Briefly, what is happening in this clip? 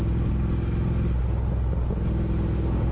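Triumph Speed Twin 1200's parallel-twin engine running under way.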